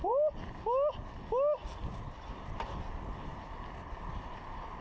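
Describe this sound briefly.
Steady wind rush on a bicycle-mounted action-camera microphone, with rolling road rumble as the bike rides along a paved street.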